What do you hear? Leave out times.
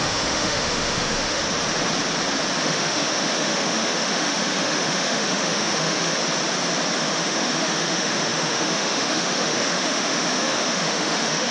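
Steady rush of whitewater over the rocks of a fast mountain river.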